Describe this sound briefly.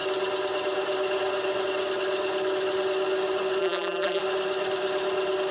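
WEN BA3959 9-inch benchtop band saw, with its 2.8-amp belt-driven motor, running free with no workpiece: a steady hum.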